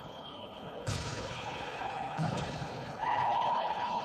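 Volleyball hit by hand: a sharp smack about a second in and a softer contact more than a second later, echoing in a large gym, with players' and onlookers' voices. A loud held tone starts near the end.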